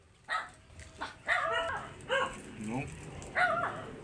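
A dog barking and yipping in a series of short, high-pitched calls.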